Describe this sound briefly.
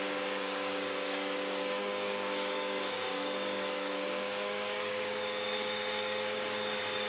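Vacuum cleaner switched on, its motor quickly rising to a steady whine with a rushing hiss, sucking loose white fur fluff off a fabric-covered board through a hose and narrow nozzle.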